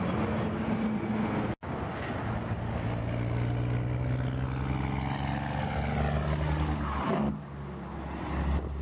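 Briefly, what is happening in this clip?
Heavy diesel trucks' engine compression brakes (Jake brakes) barking in a loud, steady low drone as the trucks slow and pass by, their pitch sweeping as they go. Several separate pass-bys are cut together.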